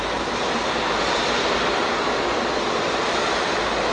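Boeing 777-200ER's Rolls-Royce Trent turbofans running at taxi power: a steady, even rush of jet noise.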